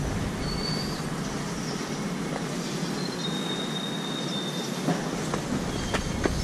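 Open-air street ambience: a steady hiss of background noise with a few faint, thin high whistles, and sharp footsteps on stone paving in the last second.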